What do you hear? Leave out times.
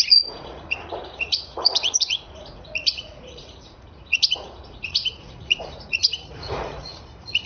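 European goldfinch singing: short, high twittering phrases repeated throughout.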